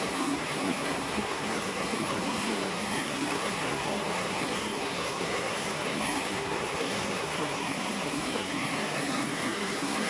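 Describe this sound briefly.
C-130 transport's four turboprop engines and propellers running, a steady loud drone.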